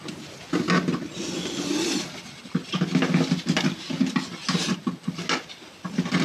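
Plastic jar scraping and rustling against a plaster wall, with a few sharp clicks and taps, as a small snake is coaxed into it.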